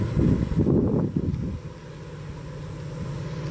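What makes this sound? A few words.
diesel locomotive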